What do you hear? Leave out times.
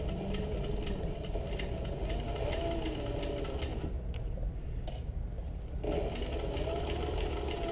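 Industrial sewing machine stitching a seam through soft leather in runs, its motor pitch rising and falling with speed. The stitching stops briefly several times while the bag is turned under the presser foot.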